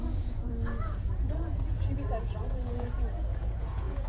cologne, main station, clothing shop - cologne, main station, clothes shop
clothes shop in the main station mall. recorded june 6, 2008. - project: "hasenbrot - a private sound diary"